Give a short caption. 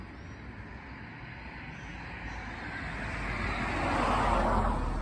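Traffic noise, with a car passing by.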